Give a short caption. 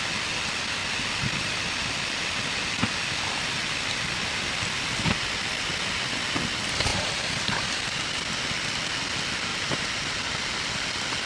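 A steady hiss of background noise, with a few light taps and faint scratches from a pen drawing on paper.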